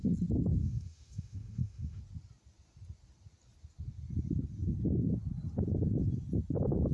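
Wind buffeting a phone's microphone in irregular low rumbling gusts, dying down for a couple of seconds in the middle and picking up again.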